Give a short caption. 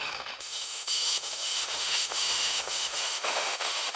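Handheld angle grinder with a thin cutting disc biting into the steel of a truck chassis member, a harsh grinding hiss.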